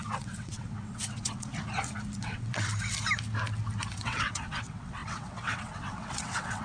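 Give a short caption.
A husky and a golden retriever play-fighting, with many short, irregular dog vocal sounds and panting breaths.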